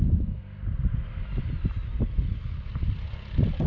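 Motorcycle engines running, with wind buffeting the microphone, as a motorcycle rides up and stops alongside on a gravel road; the engine sound grows louder near the end.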